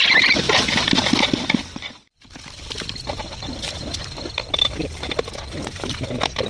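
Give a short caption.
Clatter and scraping of a long metal ladle stirring food in a large aluminium cooking pot, irregular small knocks and scrapes.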